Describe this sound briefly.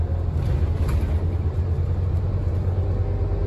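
Scania N230UD double-decker bus with its five-cylinder diesel engine and ZF automatic gearbox, heard from inside on the upper deck while under way. The engine is pulling with a heavy low rumble, its pitch slowly rising and falling as the bus gains speed and changes gear. A couple of short knocks come from the body over bumps.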